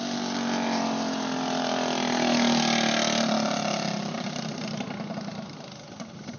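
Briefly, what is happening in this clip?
Dirt-oval kart's Briggs & Stratton Animal single-cylinder four-stroke engine running hard through practice laps, its pitch rising and falling through the turns.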